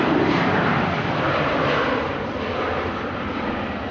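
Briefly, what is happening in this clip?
Twin turbofan engines of an Embraer E195 (GE CF34-10E) at takeoff thrust during its takeoff roll.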